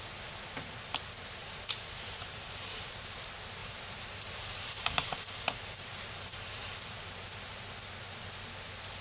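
Switch-mode power supply board of a Philips 42TA2800 LCD TV chirping: short, high-pitched chirps that fall in pitch, evenly repeated about twice a second. Each chirp is the supply trying to start up, failing and shutting down, then trying again, possibly because of an overload.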